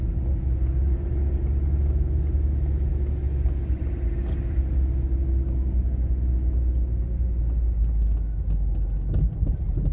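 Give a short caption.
A car driving through town streets: a steady low engine and road rumble throughout.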